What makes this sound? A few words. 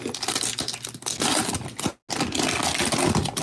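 card pack wrapper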